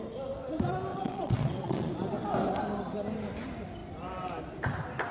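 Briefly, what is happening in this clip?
A basketball bouncing on a concrete court floor, several sharp thuds at uneven intervals, with players' voices calling out over them.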